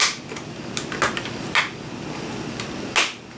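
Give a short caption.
Plastic screen bezel of an HP ProBook 4530s laptop being pried off the display lid, its retaining clips popping loose in a series of sharp clicks, about eight of them.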